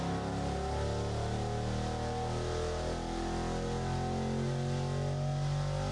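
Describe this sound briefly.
GM LQ9 6.0-litre V8, fitted with a performance camshaft and a four-barrel carburettor, running hard under load through a dyno pull that sweeps from about 3,000 to 6,000 rpm.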